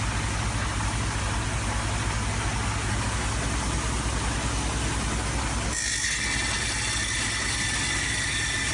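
Engine of an HF120W water well drilling rig running steadily. About five and a half seconds in, a high whine of several steady tones joins in and holds.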